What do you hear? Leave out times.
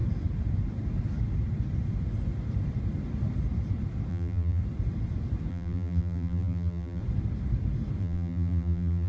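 Cabin noise of a Boeing 737-900ER on short final approach: a steady low rumble of the engines and airflow, heard from a seat over the wing.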